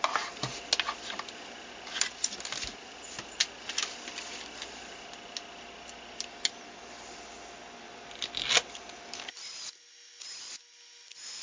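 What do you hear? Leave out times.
Scattered clicks, taps and rubbing of plastic parts as the guard is fitted back onto a Honeywell HT-904 turbo fan. The sounds come irregularly.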